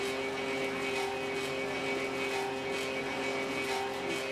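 Clog-copying lathe running, carving a wooden shoe: a steady motor hum with a hiss that swells regularly about twice a second.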